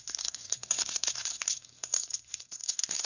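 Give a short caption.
Plastic wrapper of a trading-card pack crinkling and tearing as it is pulled open and the cards are slid out.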